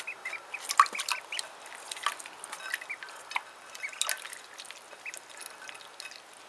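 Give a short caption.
Ducklings peeping in many short scattered calls while they paddle in a shallow dish of water, with light splashes and drips.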